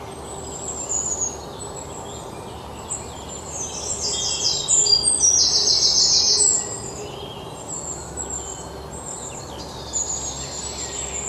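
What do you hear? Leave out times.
Birds chirping and singing: many short high calls.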